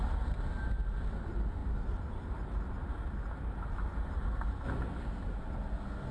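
Steady low road rumble of a moving car, heard from inside the car, with a haze of engine and tyre noise and no distinct events; it cuts off suddenly near the end.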